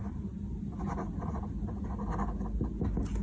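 Pen writing on paper: a faint scratching of short strokes with small ticks as the letters are formed.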